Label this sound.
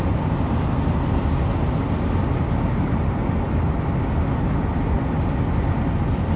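car interior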